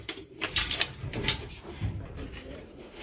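A run of sharp knocks and clatters, the loudest about a third of half a second in and several more over the next second and a half.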